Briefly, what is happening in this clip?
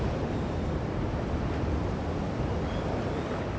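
Sea waves washing.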